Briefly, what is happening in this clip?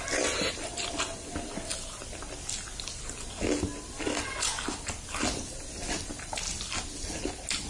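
Close-up eating sounds of rice and fish curry eaten by hand: chewing with frequent small, irregular smacks and clicks.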